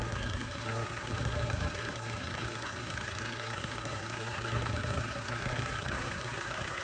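New Holland Workmaster 45 compact tractor's diesel engine running steadily while the front loader's hydraulics lift the loader arms. A higher steady whine grows stronger about four seconds in.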